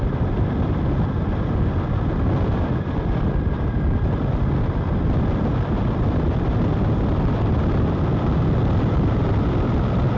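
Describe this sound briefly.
Triumph Speedmaster parallel-twin motorcycle riding at road speed, its engine running under heavy wind rush on the bike-mounted camera's microphone.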